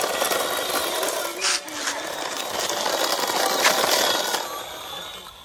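Small electric motors of a toy RC stunt car whirring as it drives and tumbles, its plastic wheels rattling and scraping on rough concrete, with a few sharper knocks. It grows quieter near the end.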